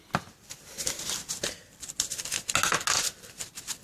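Aluminium foil and rubber-glove wrapping on an improvised oil-filler plug crinkling as it is handled in a gloved hand, in scattered bursts that are busiest near the end, after a single small click.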